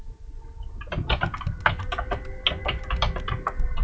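Computer keyboard typing: a quick run of keystrokes starting about a second in, as a terminal command is typed.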